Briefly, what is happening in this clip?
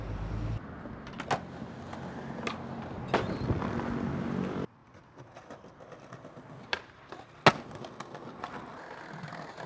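Skateboards rolling over paving and tiles, with a series of sharp wooden clacks as boards are popped and land.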